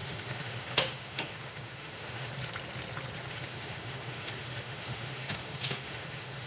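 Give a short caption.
Chicken thighs deep-frying in a stainless steel pot of hot oil, a steady sizzle.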